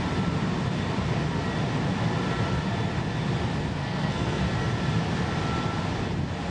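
An Atlanta Streetcar light-rail car passing along the street: a steady rumble of wheels on rails, with a faint thin whine coming and going.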